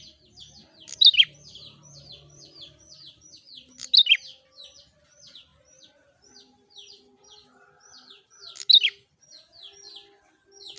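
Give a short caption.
Prenjak songbird singing.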